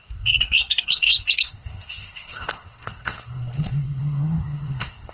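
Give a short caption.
Ruby-throated bulbul (kutilang emas) singing.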